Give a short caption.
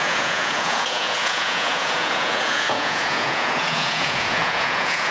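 Steady noise of ice hockey play in a rink, skates scraping across the ice.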